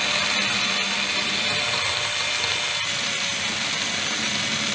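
Cordless drill running at a steady speed, its chuck nose rubbing against a steel file.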